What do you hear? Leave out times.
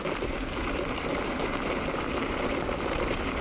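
E-mountain bike rolling along a path: steady crackling tyre noise on the trail surface with wind rushing over the camera's microphone, growing slightly louder.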